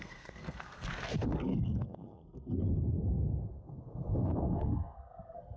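Lake water splashing around a camera at the surface, then a splash about a second in as it goes under. After that, the muffled low rumble of water heard underwater, swelling and fading in pulses.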